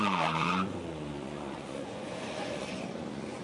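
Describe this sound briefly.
Motorcycle engine revved with a quick throttle blip.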